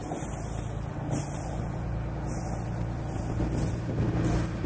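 Passenger boat's engine running steadily under way, with a rushing hiss of water and wind over it that swells about once a second.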